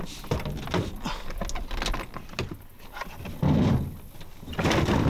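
Knocks and thumps of a big catfish being pushed into a plastic ice chest, with heavier thumps about three and a half and four and a half seconds in.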